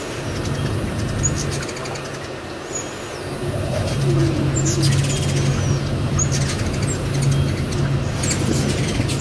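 Ruby-throated hummingbirds' wings humming as they hover and dart around nectar feeders, the hum swelling and fading as birds come and go and growing louder about halfway through. Scattered high, thin chips and twitters break in over the hum.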